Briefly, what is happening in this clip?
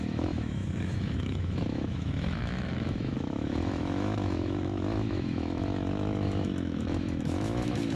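Off-road trail motorcycle engine running under load, its revs rising and falling again and again as the bike is ridden along a rough trail.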